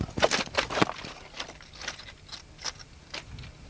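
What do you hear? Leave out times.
Footsteps scrambling over loose boulders: irregular crunches, scrapes and clinks of rock underfoot.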